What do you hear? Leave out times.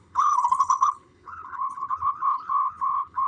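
Zebra doves (perkutut) cooing: repeated phrases of quick rippling notes, one phrase following another after short gaps, as if the birds answer each other.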